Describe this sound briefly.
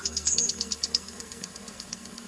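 Wetland soundscape made from field recordings.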